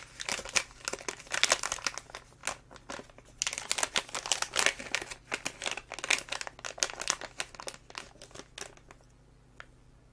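Metallised anti-static foil bag crinkling and crackling in the hands as it is worked open to get a small circuit board out. The crinkling dies down about nine seconds in.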